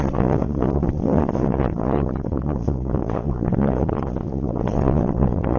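Wind buffeting the microphone: a steady, low rushing noise.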